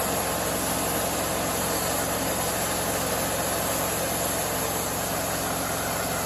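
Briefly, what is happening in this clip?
Wood-Mizer portable band sawmill running steadily under load, its engine driving the band blade as it cuts lengthwise through a squared white oak log.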